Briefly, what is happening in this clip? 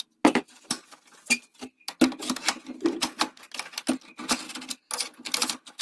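Steel levers clicking and scraping against the metal spring pulley of a roller shutter as it is wound round to tension the new spring: a quick, irregular run of clicks and rattles broken by a few short pauses.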